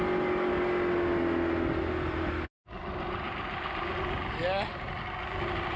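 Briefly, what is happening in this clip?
Outboard motor of an open wooden fishing boat running under way, its pitch easing down a little.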